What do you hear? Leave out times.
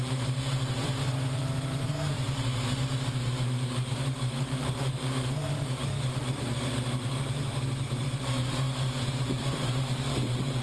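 Parrot AR.Drone quadcopter in flight, its four rotors buzzing loudly and steadily, heard close up from a camera on the drone itself. The low hum's pitch wavers slightly a few times.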